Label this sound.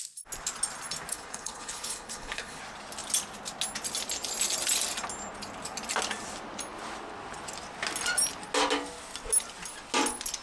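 keys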